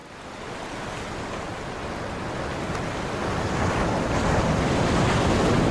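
Sea waves breaking and washing over a rocky shore, a rushing surf that fades in from silence and grows louder, with a bigger surge about three and a half to four and a half seconds in.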